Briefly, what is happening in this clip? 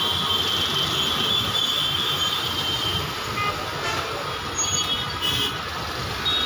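Traffic noise of a jammed city road: engines running steadily, with vehicle horns sounding now and then and voices in the background.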